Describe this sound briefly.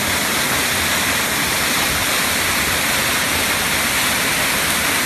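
Small waterfall splashing down onto rocks: a steady rush of falling water.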